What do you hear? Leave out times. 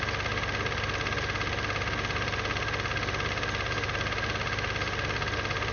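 Steady, unchanging machine hum with several constant tones: the running noise of the film transfer, not sound from the silent footage.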